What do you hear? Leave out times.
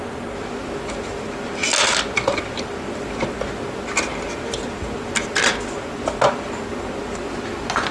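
Small die-cast metal and hard plastic toy truck parts clicking and clattering as they are handled and set down on a tabletop.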